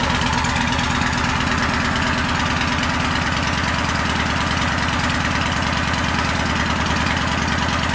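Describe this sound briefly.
2006 Yamaha XV17PC Warrior's 1670 cc V-twin idling steadily through aftermarket Bub exhaust pipes, just after being started.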